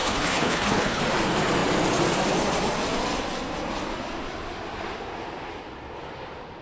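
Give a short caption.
Jet airliner on final approach passing low overhead.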